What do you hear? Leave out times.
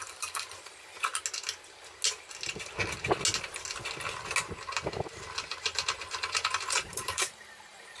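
Hands pulling and prying at the wiring and parts inside a vintage sinusoidal stimulator's chassis.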